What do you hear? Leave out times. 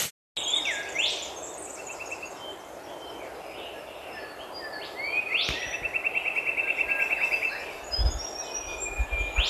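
Small creek running over rocks.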